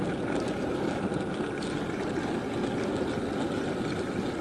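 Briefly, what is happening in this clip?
Steady running noise of a model freight train heard from a camera riding on the train itself: the hum and rumble of wheels and motor on the track, with faint scattered clicks.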